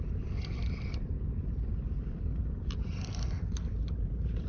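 Wind buffeting the microphone: a steady low rumble, with a few faint clicks and light rattles about a second in and again around three seconds in.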